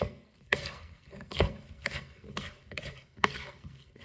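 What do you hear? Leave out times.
A metal spoon and a plastic spatula tossing a wet fruit salad in a plastic mixing bowl: quick, irregular clacks and scrapes against the bowl.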